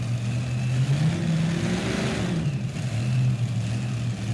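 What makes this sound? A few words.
tractor engine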